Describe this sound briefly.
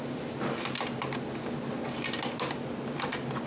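Scattered light plastic clicks, some in quick little clusters, as the needles of an Ultimate Sweater Machine knitting machine are worked by hand one at a time, knitting back stitches and pushing needles into working position.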